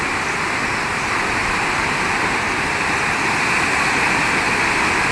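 Floodwater of a swollen river rushing steadily against a low bridge, an even rushing noise.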